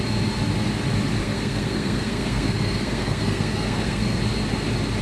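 Steady drone of running industrial machinery: a broad rushing noise with a thin, constant high whine and a low hum, unchanging throughout.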